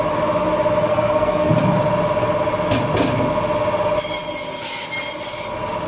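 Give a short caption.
Electric meat band saw running with a steady hum while its blade cuts through a carcass's bone and ribs.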